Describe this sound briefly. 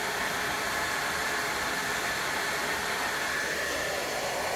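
Handheld hair dryer running on its highest setting, a steady blowing hiss with a faint whine, heating a Loctite-locked scooter axle nut.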